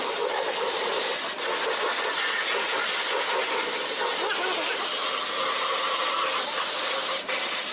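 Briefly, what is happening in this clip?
Compressed-air paint spray gun hissing steadily as it sprays paint onto an electric motor housing.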